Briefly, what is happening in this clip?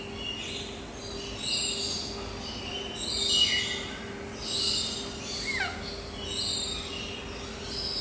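Macaws squawking and calling again and again.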